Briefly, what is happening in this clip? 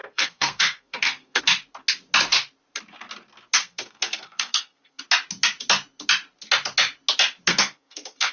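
Small magnetic metal balls clicking and clacking as rows of them snap together and are pressed into place, in quick clusters of sharp clicks. A few short rattling rushes come in between, as the rows are slid and stacked.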